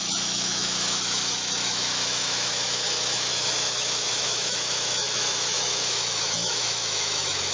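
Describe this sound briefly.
Kohler Magnum M18 twin-cylinder engine running on a test stand, freshly rebuilt and still being tuned.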